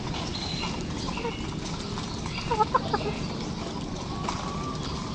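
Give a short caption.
Chickens clucking softly as they feed.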